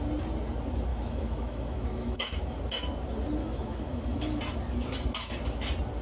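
Chopsticks clicking and clinking against a plate while picking apart a grilled fish, several sharp clicks in the second half, over a steady low rumble of room noise with faint background voices.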